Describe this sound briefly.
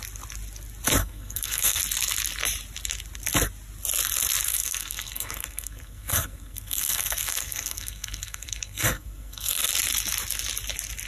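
Fingers poking and pressing into a dense, snow-packed fizz slime in a plastic tub, giving crisp crunching and crackling with a fizzy sizzle. It comes in bursts with each press.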